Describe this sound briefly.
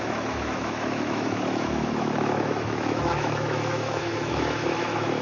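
Black Hawk helicopter in flight: steady turbine and rotor noise.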